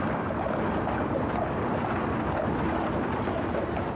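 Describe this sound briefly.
Street ambience: a steady rumble and clatter of horse-drawn vehicles rolling past.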